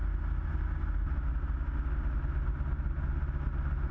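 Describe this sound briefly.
Single-engine Minimax ultralight aircraft in cruise: its engine and propeller drone steadily at a constant pitch, with a rush of airflow noise over the wing-mounted microphone.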